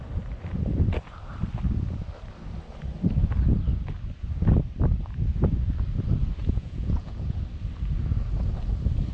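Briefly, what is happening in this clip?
Wind buffeting the microphone over footsteps on a gravel track.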